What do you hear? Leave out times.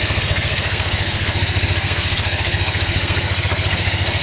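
Band sawmill running and cutting a large log, a steady low motor hum with an even hiss from the blade in the wood.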